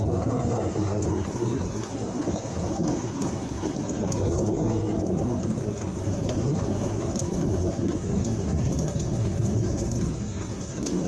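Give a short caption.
Heavy downpour hissing steadily, with close drops ticking, while thunder rolls in long low rumbles.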